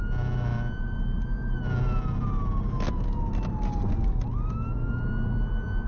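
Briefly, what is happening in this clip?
An emergency response car's siren, heard from inside the cabin.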